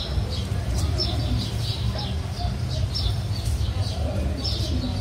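Small birds chirping, short high falling notes repeating about two or three times a second, over a steady low rumble.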